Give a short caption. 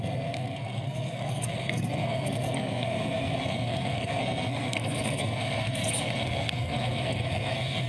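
Steady wind and road noise on a bicycle-mounted camera while riding.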